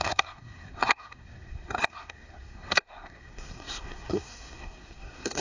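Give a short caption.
Kitchen knife slicing a raw carrot into rounds on a wooden cutting board.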